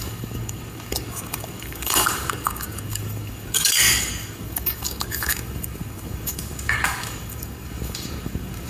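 Sharp plastic clacks as a ladybug-shaped plastic slime container is handled and pried open. The loudest comes about three and a half seconds in, another about a second and a half earlier, and a softer one near the end.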